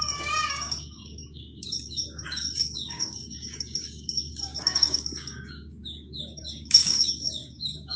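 Rapid high-pitched chirps, several a second, over a steady thin high whine. A kitten gives a short wavering mew near the start, and a sharp knock comes about six and a half seconds in.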